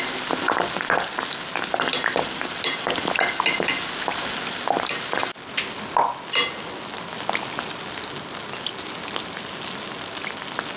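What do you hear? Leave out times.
Yakgwa dough deep-frying in oil in a pot: a steady sizzle with frequent crackling pops.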